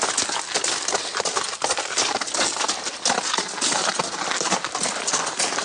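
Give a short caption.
Hooves of a team of two draft horses, a Suffolk Punch and a Percheron, walking on a wet gravel drive: a steady, irregular crunching clip-clop of many overlapping steps.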